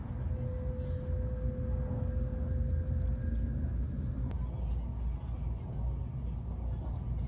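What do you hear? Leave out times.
Steady low rumble of a Shinkansen bullet train heard from inside the passenger cabin.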